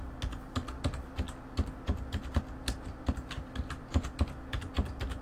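Typing on a computer keyboard: a quick, uneven run of keystroke clicks.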